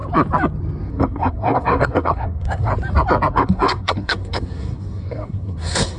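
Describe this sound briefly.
Domestic ducks quacking over and over in quick runs of short calls, with a steady low hum underneath.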